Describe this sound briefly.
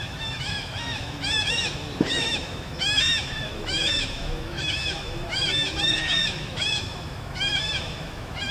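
Animal calls.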